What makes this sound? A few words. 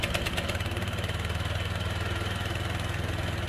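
sawmill engine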